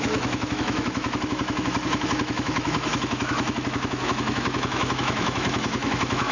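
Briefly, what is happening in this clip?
Polaris Predator 500 ATV's single-cylinder four-stroke engine idling steadily.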